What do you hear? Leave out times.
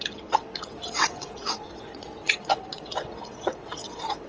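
Close-miked chewing and crunching of a mouthful of rice with raw cucumber: an irregular run of sharp crunches and wet mouth clicks.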